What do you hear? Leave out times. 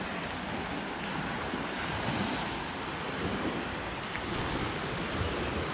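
Small waves washing onto a sandy shore, with wind buffeting the microphone and a steady high whine underneath.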